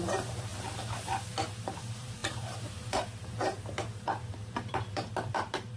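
A slotted spatula scraping and tapping against a nonstick frying pan as a thick ground masala paste is stirred and sautéed, with a light frying sizzle. The strokes come quicker and sharper in the second half, over a steady low hum.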